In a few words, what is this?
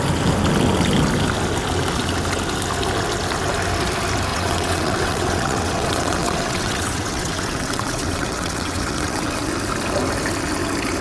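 water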